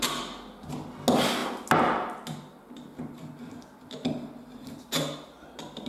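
Wood chisel chopping and paring in a mortise in a wooden newel post: about five separate sharp chops with short scraping tails, the loudest two close together about a second in. The chisel is clearing out waste left after drilling the mortise with a 22 mm Forstner bit.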